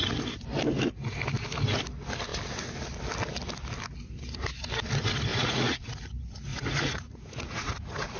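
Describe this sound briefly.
Hands rummaging through a plastic zip-top bag and shuffling stiff 3D puzzle pieces on a tabletop: the bag crinkles and the pieces rustle and click against each other in irregular bursts.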